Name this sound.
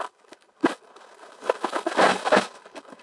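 packaging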